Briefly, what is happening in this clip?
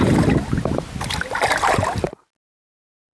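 Water splashing and sloshing beside a boat hull, with wind buffeting the microphone and scattered knocks of handling.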